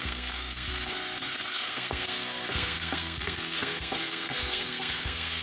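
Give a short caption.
Diced carrots, celery and onion sizzling in a stainless steel pot as tomato paste is stirred in with a wooden spoon.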